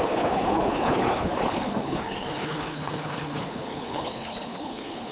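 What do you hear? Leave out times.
New York City subway train pulling into an underground station: steady rumble of the cars rolling along the rails.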